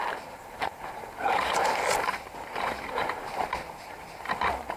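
Brambles, leaves and twigs rustling and scraping against clothing and gear while pushing through dense woodland undergrowth. A few sharp snaps or knocks come through. The noise is loudest about one and a half seconds in and again near the end.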